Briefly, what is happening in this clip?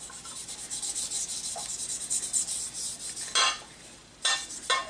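A Glock slide being cleaned in a glass dish.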